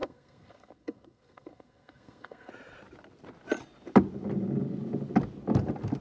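A folding wooden field easel is handled and lowered into a canoe. A few light clicks and knocks come first. Then, from about four seconds in, a loud hollow knock is followed by knocking and scraping as it settles against the canoe hull.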